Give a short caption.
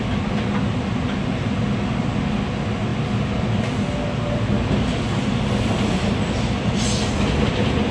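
Toronto subway train running along surface track, heard from inside the front car: a steady rumble of steel wheels on rail with faint clickety-clack from the rail joints.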